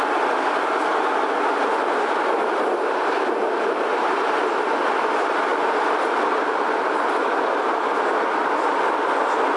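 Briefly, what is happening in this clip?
Prague Metro M1 train running at a steady speed, a continuous even running noise from wheels and rails with faint clicks over it.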